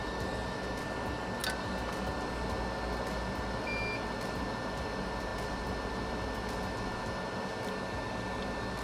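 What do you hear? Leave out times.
Steady electric fan hum carrying a few faint steady tones.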